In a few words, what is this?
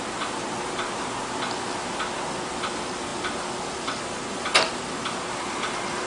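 wall clock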